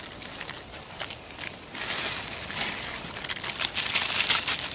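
Plastic instant-noodle packet and its flavour sachets crinkling and rustling as they are handled and opened; the crinkling grows louder about two seconds in.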